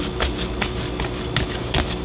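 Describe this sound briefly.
Hands folding and patting wet, gassy bread dough on a floured countertop: faint scattered soft pats and taps.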